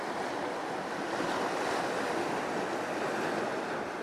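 Sea surf breaking on a rocky shore: a steady rush of waves that swells a little midway.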